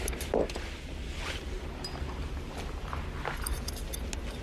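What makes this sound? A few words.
buckles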